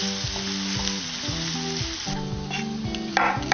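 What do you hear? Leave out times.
Chopped onion sizzling as it fries in melted butter in a frying pan.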